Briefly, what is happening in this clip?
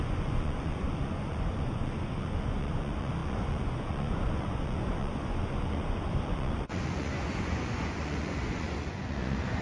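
Breaking ocean surf: a steady rushing noise of waves. Its tone changes abruptly a few times, where separate recordings are joined.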